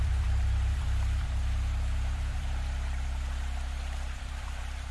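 A low sustained drone under a steady hiss like running water, slowly fading out.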